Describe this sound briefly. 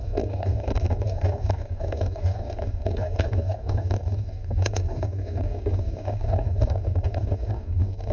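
Mountain bike riding a dirt trail: a steady, loud low rumble of wind on the microphone and tyres rolling, with scattered sharp clicks and rattles from the bike.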